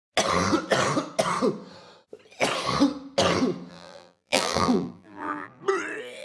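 A person gagging and retching over and over in short, loud heaves, each with a falling, strained vocal pitch.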